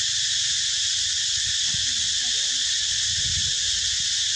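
Steady, high-pitched drone of an insect chorus in the trees, with faint low rumbles underneath.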